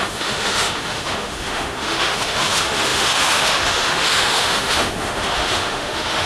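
Chakri (ground-spinner firework) spinning and spraying sparks, a steady rushing hiss that swells in the middle, with one sharp crack about four and a half seconds in.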